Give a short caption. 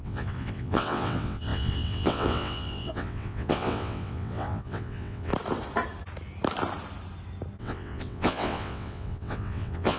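Cricket bat striking balls in a practice net.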